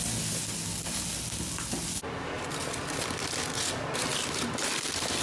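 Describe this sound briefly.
Pork sizzling on a charcoal grill, a steady hiss with a few faint clicks.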